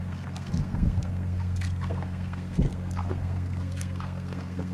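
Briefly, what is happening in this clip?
Sea kayak being paddled across calm water: the paddle blade dipping in and dripping, with irregular small splashes and clicks.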